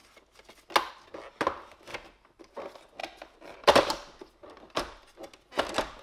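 Plastic clips on the back of a GM instrument cluster's housing being prised and snapped loose by hand. The plastic makes sharp clicks and knocks at irregular intervals, the loudest about three and a half seconds in.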